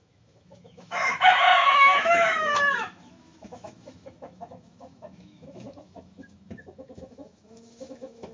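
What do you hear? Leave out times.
Young chickens.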